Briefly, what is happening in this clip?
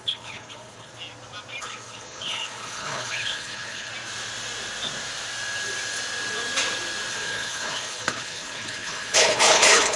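Workshop room noise with faint distant voices and a few sharp clicks.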